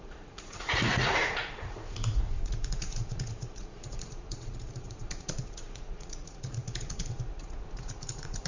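Typing on a computer keyboard: a run of quick, light key clicks.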